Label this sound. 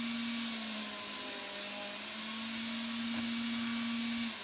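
table saw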